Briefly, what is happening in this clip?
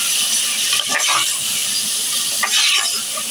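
Chicken pieces sizzling in hot oil in a metal pot while a steel spoon stirs them, scraping against the pot a few times.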